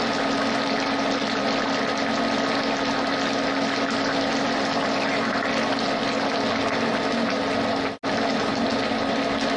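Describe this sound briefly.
Mushroom sauce in chicken stock bubbling steadily in a pan on an induction cooktop, with a steady low hum beneath.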